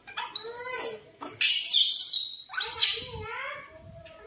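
Baby macaques squealing: a run of high, wavering cries with a harsh, noisy screech about one and a half seconds in, then quieter near the end.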